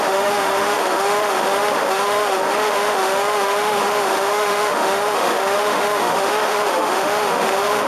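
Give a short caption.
Parrot Disco fixed-wing drone's electric motor and pusher propeller whining steadily in flight, the pitch wavering slightly up and down, over a steady rush of wind.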